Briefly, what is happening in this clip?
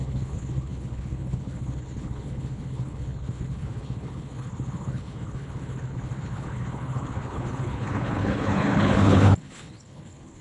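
A motor or engine running with a steady low hum.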